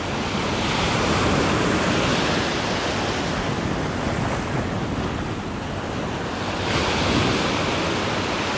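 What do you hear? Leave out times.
Small surf breaking and washing up and back over the sand at the water's edge.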